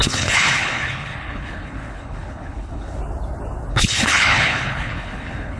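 Two shots from a Henry X Model .30-30 lever-action rifle, about four seconds apart. Each is a sharp crack followed by a trailing echo that dies away over about a second.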